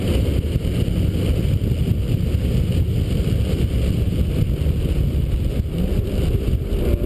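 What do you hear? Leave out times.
A 1991 Mazda Miata's 1.6-litre four-cylinder engine running hard on track, heard from inside the car under a loud rushing noise. The engine note is mostly buried mid-stretch.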